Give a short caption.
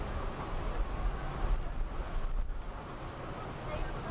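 Steady road traffic on a busy city street, with indistinct voices of passing pedestrians over it.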